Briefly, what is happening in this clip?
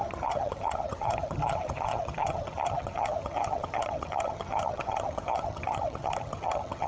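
Jump rope turning at a steady pace.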